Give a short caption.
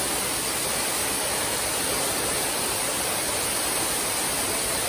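Waterfall plunging down a rock face into a full pond: a steady, even rush of falling water.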